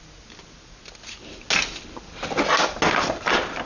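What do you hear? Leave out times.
Handling of MRE packaging.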